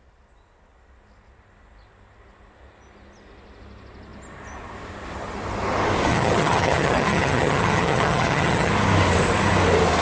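An East Midlands Railway Class 222 Meridian diesel-electric multiple unit approaches and passes at speed. The drone of its underfloor diesel engines swells from faint to loud about halfway in and stays loud as the cars go by, with a regular high tick about twice a second. Faint bird chirps come before it arrives.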